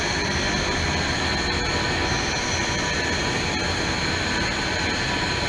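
Clausing Colchester Mascot 18 x 60 gap-bed lathe running with no cut, its geared headstock turning the chuck: a steady mechanical whir with several steady high whining tones over it.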